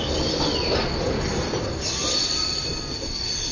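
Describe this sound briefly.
Passenger train running on a winding mountain line, wheels squealing on the curves in high steady tones over the rumble and clatter of the wheels on the rails.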